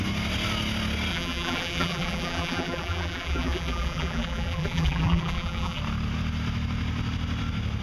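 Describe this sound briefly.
Side-by-side UTV engine running steadily at low revs on a steep downhill trail.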